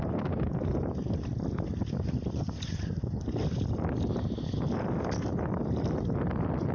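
Gusty wind buffeting the microphone, a dense, steady low rumble, with scattered clicks and rustles from handling.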